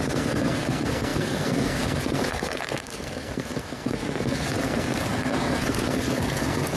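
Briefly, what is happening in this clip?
Heavy rain falling on an umbrella held overhead and on a wet paved path, a dense, even patter of drops.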